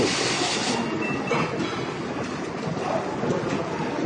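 A loud, short rustle at the start, with a brief falling squeak, from a clear plastic sleeve handled close to the microphone, then a smaller rustle about one and a half seconds in. Under it runs a steady din of the busy counter room.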